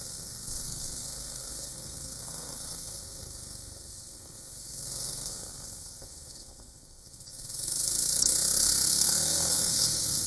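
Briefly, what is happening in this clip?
Steady wind and road hiss picked up by a motorcycle dash cam's microphone, with the faint low hum of the Suzuki Grasstracker Big Boy's single-cylinder engine underneath.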